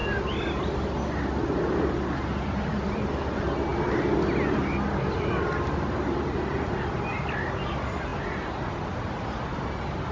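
Outdoor ambience: a steady low rumble with scattered short bird chirps.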